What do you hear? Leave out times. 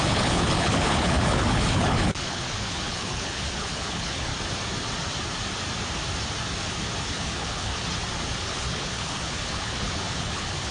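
Mountain torrent rushing over boulders.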